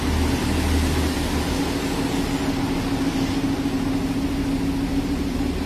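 Lamborghini Huracán Spyder's V10 engine idling steadily, a constant low hum.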